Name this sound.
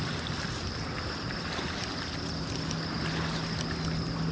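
wind noise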